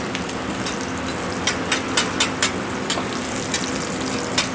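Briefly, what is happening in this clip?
Pan-fried pork and beef buns sizzling in oil on a large flat griddle.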